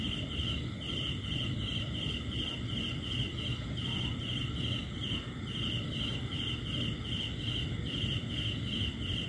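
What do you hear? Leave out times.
Cricket chirping steadily.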